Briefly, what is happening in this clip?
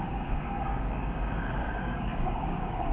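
Siemens Inspiro metro train running.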